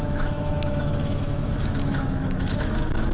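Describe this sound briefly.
Mercedes-Benz Citaro city bus's engine idling steadily, with pitched tones slowly rising and falling over the running.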